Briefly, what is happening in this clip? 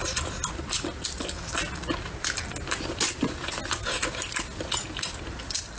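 Close-miked eating of soft braised pork belly: chewing and lip smacking, with many sharp clicks of chopsticks against the bowl and a few longer hissy stretches of mouth noise.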